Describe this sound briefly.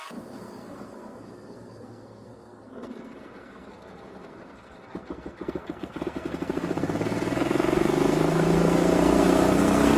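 A 3/4 hp electric motor belt-cranks the starting (pony) engine of a 1942 Caterpillar D2 crawler.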